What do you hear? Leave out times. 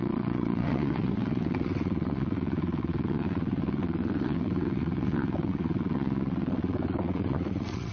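Dirt bike engine running on the throttle, revs rising and falling as it rides along.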